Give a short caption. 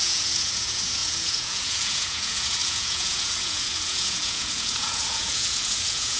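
Meatballs, pineapple, peppers, onion and celery sizzling in a 12-inch cast iron Dutch oven as they cook down, stirred with a spatula.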